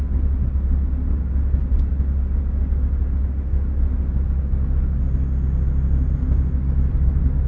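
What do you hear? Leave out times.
Renault Clio RS 172's 2.0-litre four-cylinder engine and tyre rumble heard from inside the cabin, with a steady drone while cruising.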